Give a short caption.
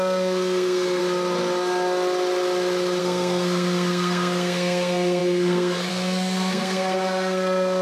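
Random orbital sander switched on after a few brief knocks.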